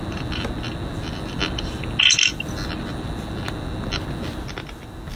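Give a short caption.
Handling noises from a phone and laptop being moved and touched: scattered small clicks and light scrapes.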